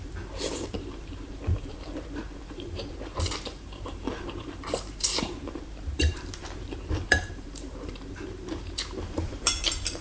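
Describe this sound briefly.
Close-miked chewing of bakso meatballs, mixed with a metal fork and spoon clinking and scraping against a plate in irregular sharp clicks.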